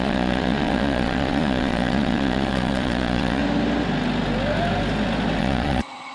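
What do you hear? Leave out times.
TYM 574 compact tractor's diesel engine running steadily under load while pulling a 10-wheel V hay rake through cut hay.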